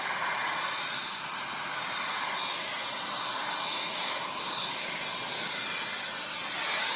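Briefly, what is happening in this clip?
Handheld electric heat gun running steadily, its fan blowing a constant rush of hot air with faint steady whining tones on top.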